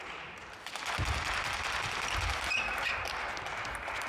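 Table tennis ball being hit back and forth in a rally: a few sharp clicks of ball on bat and table, some with a short high ping, the loudest pair about three seconds in. Under them is a rushing noise with a couple of low thuds.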